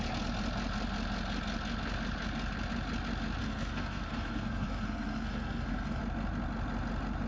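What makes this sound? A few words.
diesel engine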